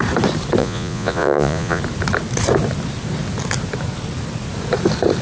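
Weeds being pulled and scraped out of the soil by a gloved hand: irregular crackling and rustling of stems, roots and dry leaves.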